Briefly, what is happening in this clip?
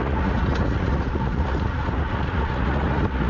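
Wind buffeting the microphone of a camera mounted on a road bike racing at 20–30 mph, with tyre and road noise, a steady loud rush. A thin steady high tone runs through it.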